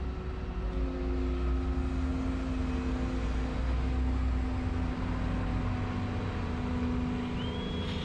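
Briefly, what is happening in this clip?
Volvo 235EL excavator's diesel engine and hydraulics running steadily while working.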